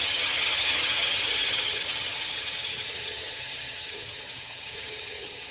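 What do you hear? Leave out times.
Wet basmati rice dropped into hot oil and cumin in a large pot, sizzling with a loud hiss that slowly dies down.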